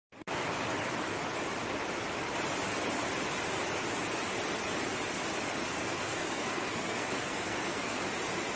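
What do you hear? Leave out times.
Heavy rain pouring down steadily, a dense, even hiss.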